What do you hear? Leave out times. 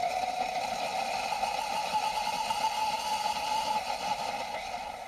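A gummy bear burning violently in molten potassium chlorate inside a test tube.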